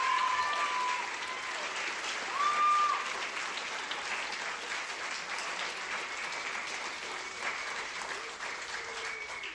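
Audience and band members applauding, the clapping gradually thinning and fading out, with a few voices calling out near the start.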